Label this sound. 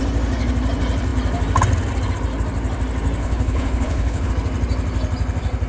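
engine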